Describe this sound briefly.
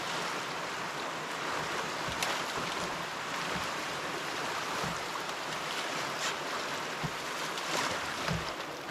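River rapids rushing steadily around a canoe, with wind buffeting the microphone.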